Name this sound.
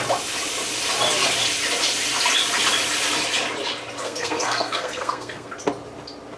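water tap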